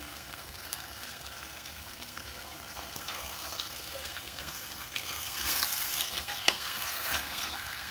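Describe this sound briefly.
A pot of sangri sizzles steadily.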